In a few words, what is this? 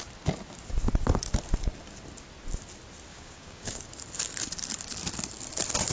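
plastic wrap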